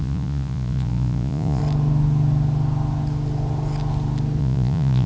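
Light aircraft engine droning steadily as it flies close by, swelling slightly about two seconds in. A few faint knife cuts into the dry willow spoon's end grain come through under it.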